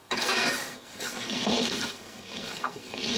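Scraping and rubbing from a sewer inspection camera's push cable and head being fed down a drain line, in three noisy bursts with a sharp click about one and a half seconds in; the loudest burst comes about half a second in. A steady low electrical hum runs underneath.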